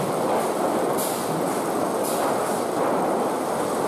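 Lumber stacking machinery and its chain transfer conveyors running, a steady loud clatter of chains, rollers and boards moving on steel. Two short hisses stand out, about a second in and again a second later.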